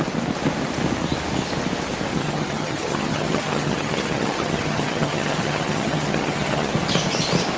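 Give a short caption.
Steady rain falling on a wet village road, with dense drops tapping on an umbrella held overhead.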